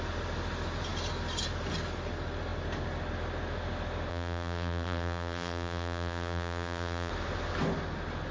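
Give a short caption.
Farm tractor engine idling steadily.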